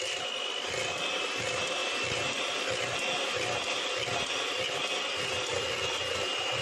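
Electric hand mixer running at a constant speed, its twin beaters whipping cream in a stainless-steel bowl: a steady high motor whine over an even whirring. It stops abruptly at the end.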